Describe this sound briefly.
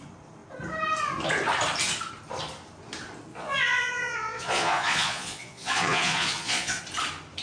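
Adult cat meowing several times in protest while being bathed in a basin of water. Each cry falls in pitch.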